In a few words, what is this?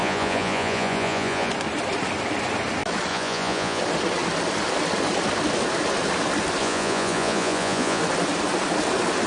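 flowing water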